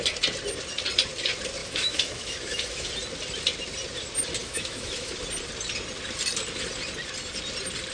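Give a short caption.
Plastic clicking and ratcheting from a LEGO Duplo excavator's toothed arm joints as the arm and bucket are swung by hand.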